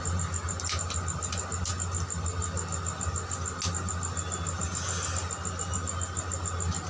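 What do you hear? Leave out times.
White plastic switch and socket modules being handled and snapped into a plastic switchboard plate.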